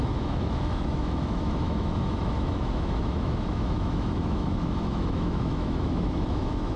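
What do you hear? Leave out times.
Hawk X 250 dual-sport motorcycle's single-cylinder engine running while riding.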